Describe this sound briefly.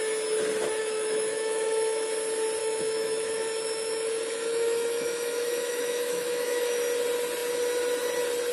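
Electric hand mixer running steadily with a motor whine as its beaters work through cake mixture in a stainless steel bowl.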